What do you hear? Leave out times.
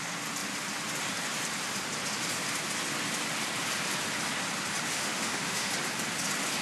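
Refrigerator recycling plant machinery running.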